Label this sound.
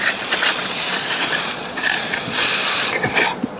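car battery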